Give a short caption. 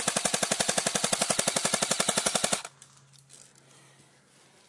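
Airsoft rifle firing on full auto in three bursts: two short ones.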